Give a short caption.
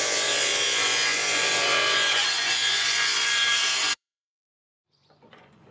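Table saw running and ripping wooden blocks into 3/4-inch sticks, one cut after another, a steady motor whine under the rush of the blade through the wood.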